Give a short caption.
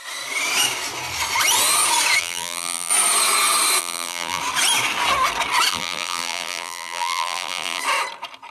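ECX Torment 1/10 radio-controlled truck driven hard on a concrete floor: its electric motor whines up and down in pitch with the throttle while the tyres squeal in slides and donuts.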